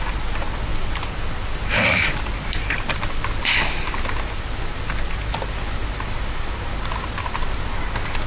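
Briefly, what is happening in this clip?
Typing on a computer keyboard: faint key clicks at an irregular pace.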